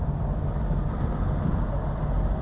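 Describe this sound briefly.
Diesel semi-truck engine idling steadily.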